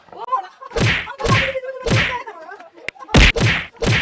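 Blows in a staged fight: six loud sharp whacks in two groups of three, about a second and a half apart between the groups, with a woman's voice crying out between the first strikes.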